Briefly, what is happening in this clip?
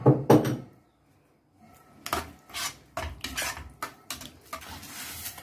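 A metal slotted spoon clanks and scrapes against a metal cooking pot while stirring rice into tomato sauce for mahshi stuffing.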